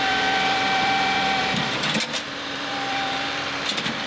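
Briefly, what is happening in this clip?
John Deere 2038R compact tractor's diesel engine running and rising and falling under load as its loader bucket, fitted with a ripper tooth, pushes and rips at a tree stump. A whine comes and goes several times, and there are a few sharp knocks.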